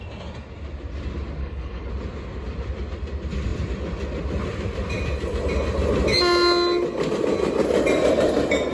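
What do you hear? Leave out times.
A Caltrain passenger train rumbling past and away over the rails.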